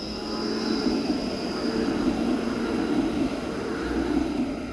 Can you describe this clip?
Sound effects > Vehicles
A tram passing by in Tampere, Finland. Recorded with OnePlus Nord 4.